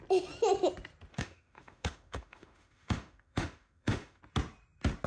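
A short laugh, then a run of sharp clicks, about two a second in the second half, from fingers pressing and tapping at the perforated door of a cardboard Advent calendar.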